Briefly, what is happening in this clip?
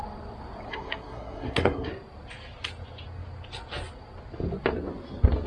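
Light handling noise: scattered clicks and taps as a paper template, a marker and a sheet of perforated steel are moved about on a plastic wheelie-bin lid.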